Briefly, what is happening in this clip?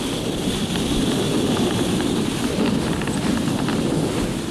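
Steady rushing noise of a dog sled in motion over snow: the runners sliding along the packed trail, with wind on the microphone, and a few faint ticks.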